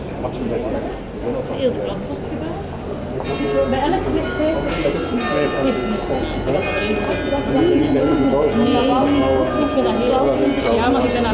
People discussing on the main commercial artery, children running and screaming.